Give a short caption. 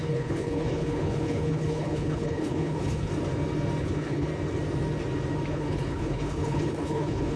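Inside a metro train car standing at a station.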